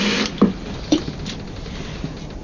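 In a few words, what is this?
water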